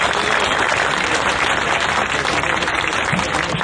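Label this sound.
applause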